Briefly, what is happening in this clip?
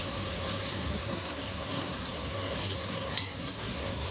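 Onions and tomatoes sizzling as they fry in oil in a pressure-cooker pan, stirred with a steel spoon.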